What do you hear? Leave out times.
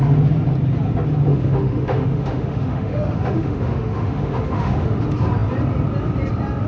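Busy street-food stall ambience: a steady low rumble with background voices and scattered clatter.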